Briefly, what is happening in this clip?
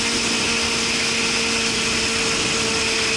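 Suzuki Katana motorcycle with a Super Combat aftermarket muffler, ridden at a steady pace.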